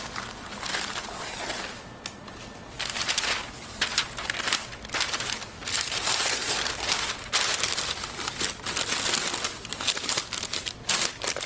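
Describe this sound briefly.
Sheets of newspaper rustling and crinkling as they are spread out and smoothed flat by hand, in a long run of irregular rustles.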